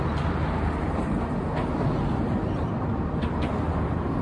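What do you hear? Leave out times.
Steady low outdoor rumble with a few faint, short clicks scattered through it.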